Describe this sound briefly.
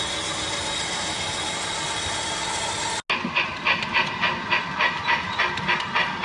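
A model diesel locomotive's sound unit gives a steady engine drone.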